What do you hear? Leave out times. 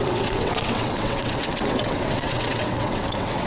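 Thick slab of Jeju black pork sizzling on a hot tabletop grill plate, fat crackling and spitting.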